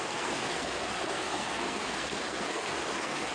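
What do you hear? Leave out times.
Shallow river gurgling and rushing steadily over rocks and small rapids.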